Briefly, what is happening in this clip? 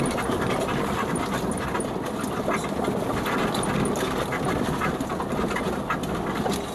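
Off-road vehicle's engine running at low speed, heard from inside the cab, with frequent knocks and rattles as it bumps along a rutted dirt track.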